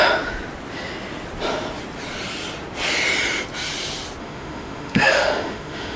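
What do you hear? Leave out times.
A man's heavy, ragged breathing.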